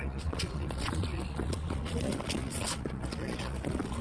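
Doubles rally of ball hitting: a few sharp knocks of the ball struck back and forth by paddles, about half a second, two and a half, three and four seconds in. Players' footsteps shuffle on the hard court between the hits.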